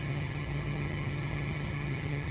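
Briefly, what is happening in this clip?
Cessna 172's piston engine and propeller droning steadily at constant power, heard from inside the cockpit.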